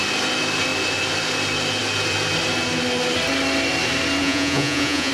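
Hamilton Beach countertop blender running steadily, its motor and blades churning a thick liquid mix of cream cheese and table cream.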